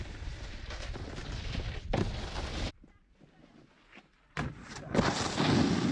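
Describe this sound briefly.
Snowboard sliding over packed snow.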